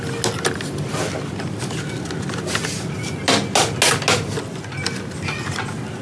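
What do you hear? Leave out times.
Scattered clicks, knocks and rattles of hands pulling apart a dirt-caked disc player's parts: wires, a dusty circuit board, and the disc drive with its ribbon cables.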